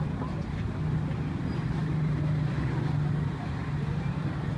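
Steady low engine hum of street traffic, growing a little louder in the middle and easing off near the end.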